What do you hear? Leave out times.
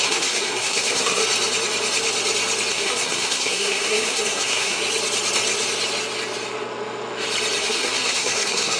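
Sunnen cylinder honing machine running, its abrasive stones rasping steadily against the bore of a Yamaha 250 two-stroke cylinder worked on the mandrel, over a steady motor hum.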